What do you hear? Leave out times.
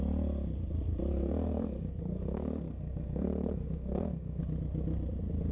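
Yamaha YZ450F's single-cylinder four-stroke engine being ridden hard, its pitch rising and falling constantly with the throttle, with frequent knocks and rattles from the bike over rough ground.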